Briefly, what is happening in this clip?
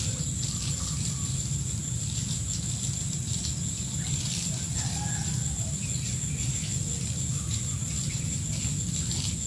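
Outdoor ambience: a steady high-pitched insect drone over a low steady rumble, with scattered short bird calls now and then.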